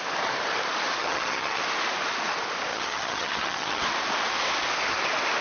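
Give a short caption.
Rough surf churning and washing over rocks, a steady rushing hiss of seawater.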